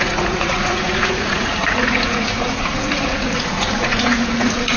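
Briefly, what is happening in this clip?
Marinated chicken pieces frying in hot oil in a pan, a steady sizzle that grows louder as more pieces go in, with a few light clicks.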